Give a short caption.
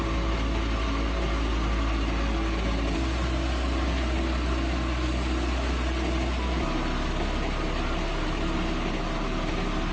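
Tractor-driven threshing machine running steadily with the tractor engine, threshing mustard plants as bundles of stalks are fed into the drum.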